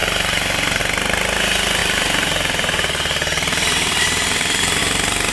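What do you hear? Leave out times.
Walk-behind concrete floor saw running steadily, its engine loud under load as the blade cuts through the pavement.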